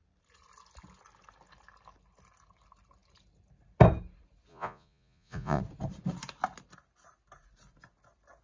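Clear plastic blender jar being handled: a sharp knock about three and a half seconds in, then a run of clicking and scraping as the plastic blade base is screwed onto the jar, with another knock near the end.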